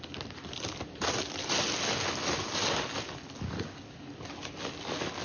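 Thin plastic packaging bag crinkling and rustling as a piece of baby clothing is handled and pulled out of it, a few light crackles at first, then a loud dense rustle for about two seconds.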